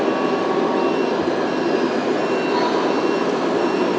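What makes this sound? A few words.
reversing beeper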